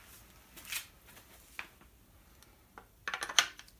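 Handling clicks and knocks from an EdGun Leshiy 2 air rifle and its detachable air bottle as they are picked up to be joined: a few soft taps, then a quick cluster of sharper clicks and knocks a little after three seconds in.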